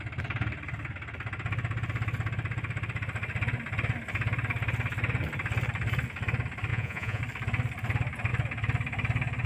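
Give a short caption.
Powertrac Euro 47 tractor's diesel engine working under load while towing a thresher.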